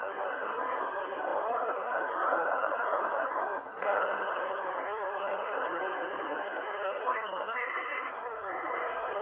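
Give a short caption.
An ATS25X1 shortwave receiver's loudspeaker hisses with band noise in USB mode while tuned across the 20-metre amateur band, cutting out briefly a few times.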